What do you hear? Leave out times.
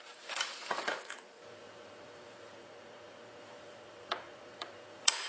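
Regular window glass being broken off along score lines.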